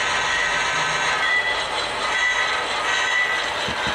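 Model diesel locomotive running along layout track toward the listener: a steady mechanical running noise with a high whine that comes and goes.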